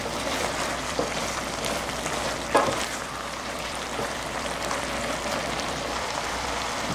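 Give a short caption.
Chicken and vegetables in a thick red chilli sauce sizzling and bubbling in a nonstick pan as two wooden spatulas turn them over. A few sharp knocks of wood on the pan cut through the steady sizzle.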